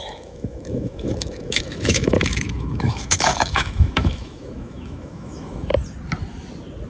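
Metallic clinking and rattling from a fish lip gripper and its lanyard while a small caught peacock bass is handled. The rattles come in a burst of quick clicks between about one and a half and four and a half seconds in, with a few lone clicks later.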